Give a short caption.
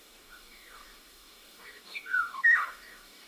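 Oriole singing.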